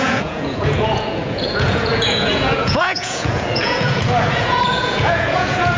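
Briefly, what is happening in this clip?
A basketball bouncing on a gym floor during play, with the voices and shouts of players and a crowd in a large hall.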